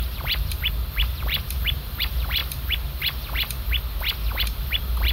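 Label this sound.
pest repeller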